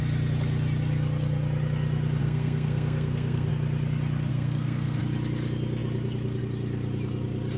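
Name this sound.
engine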